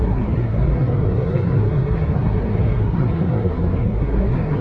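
Steady road and engine noise inside a car cabin at freeway speed, a dense low rumble that holds level throughout.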